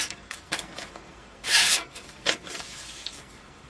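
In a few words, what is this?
hatchet sharpening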